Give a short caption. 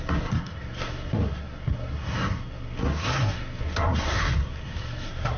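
Shovel and scraper scraping and knocking on a wooden coop floor as old straw bedding is cleared, a busy run of scrapes and knocks with a steady low hum underneath.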